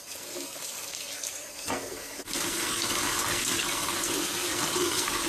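Kitchen tap running, water splashing onto chestnut mushrooms in a perforated metal colander as they are rinsed. The splashing gets louder about two and a half seconds in.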